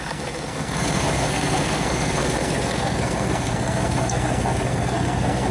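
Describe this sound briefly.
Engine-driven homemade bandsaw mill running steadily while teak and acacia boards are fed through the blade.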